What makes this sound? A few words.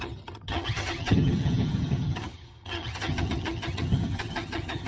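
dirt bike engine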